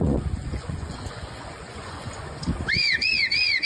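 Floodwater sloshing and splashing as horses and a person wade and swim through it. Near the end, a run of about five short, high whistled notes, each rising then falling.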